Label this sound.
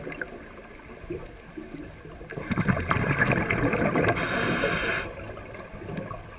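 scuba bubbles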